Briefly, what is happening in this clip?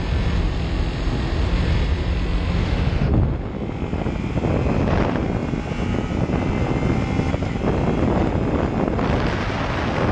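Kawasaki Ninja 300's parallel-twin engine running at road speed, heard from a camera on the bike mixed with rushing wind over the microphone.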